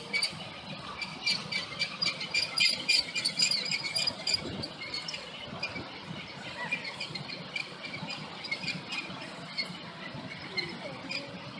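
Steel wheels of a ride-on miniature railway train squealing and clicking on the rails as it runs along, over a low rumble of the moving cars.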